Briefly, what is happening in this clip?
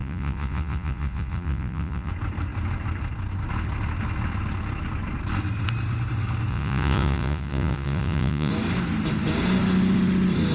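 Modified pulling tractor's engine, heard onboard. It runs steadily at low revs.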